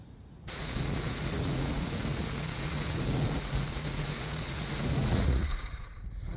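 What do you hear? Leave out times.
Small quadcopter drone's motors and propellers heard through the drone's own onboard camera.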